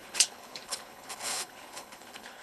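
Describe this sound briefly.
A few sharp metallic clicks.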